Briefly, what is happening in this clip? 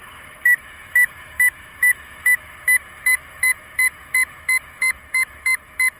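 A paragliding variometer beeping, short high beeps that signal the glider is climbing in lift.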